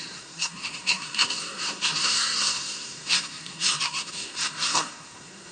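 Pencil scratching across paper in a run of quick sketching strokes that stop about four and a half seconds in.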